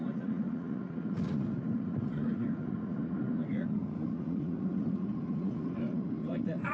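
Steady road and engine noise inside a moving car's cabin, with a sharp click about a second in. Near the end a person cries out loudly, the voice falling in pitch.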